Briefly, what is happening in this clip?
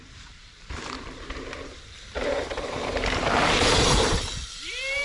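Mountain bike riding over a rocky dirt trail.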